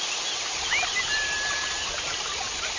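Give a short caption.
Birds chirping and whistling over a steady rushing hiss like running water.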